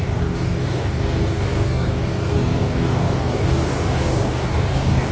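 A boat's engine running steadily with an even, low hum that holds its pitch throughout.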